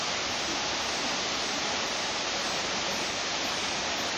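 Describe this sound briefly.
Waterfall cascading over rock tiers into a pool, a steady, even rush of water.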